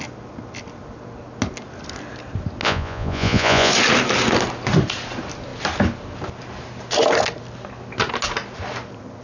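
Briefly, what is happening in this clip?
Near-quiet room with scattered small handling noises.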